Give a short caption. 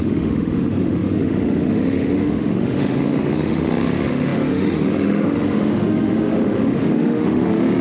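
Motorcycle engines running at road speed, their pitch drifting up and down with the throttle, over a steady rush of noise.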